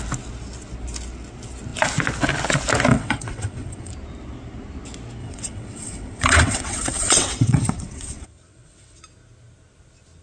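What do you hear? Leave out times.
Soundbar packaging being handled: cardboard and foam rustling and scraping, with several sharp clacks and knocks.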